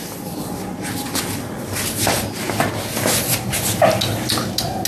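A German Shepherd puppy handled on a tiled floor: scattered light clicks and rustles, with a few brief, faint whimpers from the puppy that grow more frequent toward the end.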